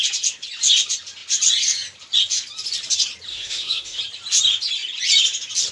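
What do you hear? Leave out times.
A breeding colony of budgerigars chattering and chirping continuously, a dense mix of many short high calls and warbles, with wing flutters now and then as birds fly about.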